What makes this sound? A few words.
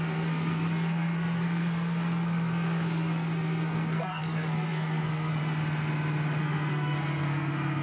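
car engine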